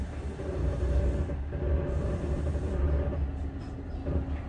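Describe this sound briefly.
Electric train running on rails: a low rumble with clicks of the wheels over rail joints and faint tones that glide in pitch.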